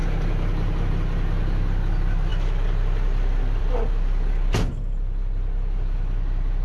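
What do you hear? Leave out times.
Mack 12.0-litre six-cylinder diesel engine idling steadily, heard from inside the truck's cab.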